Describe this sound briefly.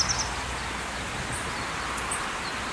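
Small birds chirping now and then outdoors.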